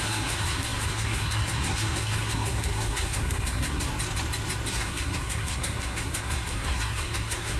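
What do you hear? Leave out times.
Y1 diesel railcar running slowly, heard from the driver's cab as a steady low engine and running rumble.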